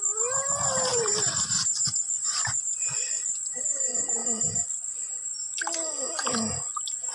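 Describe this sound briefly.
Insects droning steadily at a high pitch, with scattered splashes and scrapes as a bare hand gropes in shallow stream water under a rock for crabs.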